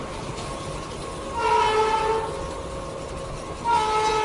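Train horn sounding twice, a short blast about one and a half seconds in and a longer one starting near the end, over the steady running rumble of a moving Indian Railways passenger train.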